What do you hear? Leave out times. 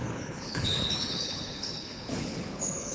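Basketball game in a large echoing gym. A ball thuds and bounces on the hard court at irregular intervals, and sneakers squeak often.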